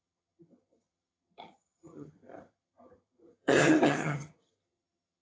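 A person coughing twice in quick succession, loud and close, about three and a half seconds in, after a few faint, indistinct murmured sounds.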